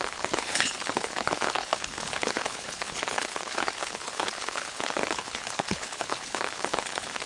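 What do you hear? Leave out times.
Steady rain falling on forest leaves and a tarpaulin shelter, with many separate drops striking.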